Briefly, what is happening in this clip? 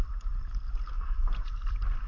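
Wind rumbling on the microphone over a steady wash of sea water around a plastic kayak, with scattered small clicks and rustles of fishing line and a live bait fish being handled.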